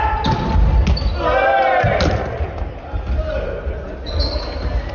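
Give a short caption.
A volleyball being struck and bouncing on a wooden gym floor.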